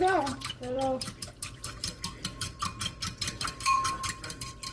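Fork stirring a cornstarch slurry in a glass bowl, clinking against the glass several times a second, with one sharper clink about four seconds in that leaves a faint ring. A brief voice sound comes in the first second.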